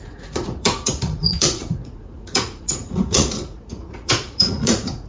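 Ratchet strap being cranked tight, its ratchet mechanism giving a dozen or so sharp clicks in uneven bunches, loudest about one and a half seconds in. The strap is compressing a compound bow's limbs in a bow press to take the tension off its cables and string.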